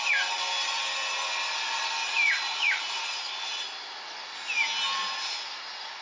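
Short, sharp bird chirps, each sliding quickly downward in pitch, about six of them spaced a second or two apart. Under them runs a steady droning hum made of several held tones.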